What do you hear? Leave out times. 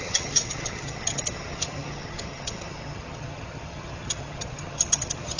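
Small metal pieces of a disentanglement puzzle clicking and clinking against each other as they are turned and worked in the hands, in scattered clusters of light clicks.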